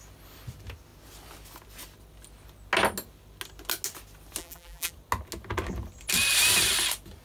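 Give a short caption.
Scattered clicks, knocks and clinks of hand tools and metal parts as a chainsaw's side cover and bar and chain are taken off.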